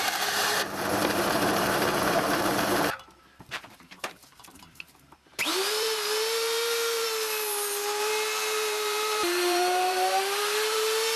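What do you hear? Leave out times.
A bandsaw cuts through wood as a dense rasp.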